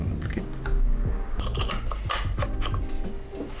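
Scattered clicks and light knocks of a DJI RS2 gimbal's plastic and metal parts being handled and fitted together, with one sharper click a little after two seconds in.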